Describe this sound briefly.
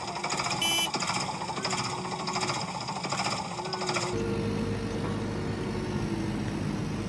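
Vehicle or machine engine noise.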